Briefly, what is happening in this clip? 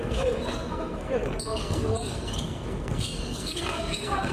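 Basketball players calling and shouting to one another, their voices echoing in a large gymnasium, with basketballs bouncing on the hardwood court.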